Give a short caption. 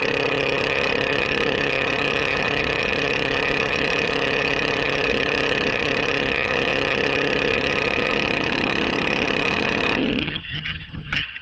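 RCGF 15cc single-cylinder two-stroke petrol model-aircraft engine, brand new, running steadily at a fixed speed with its propeller turning.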